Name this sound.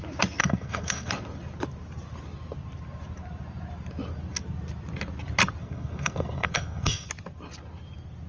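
air rifle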